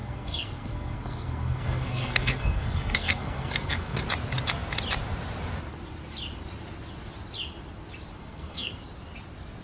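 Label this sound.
bird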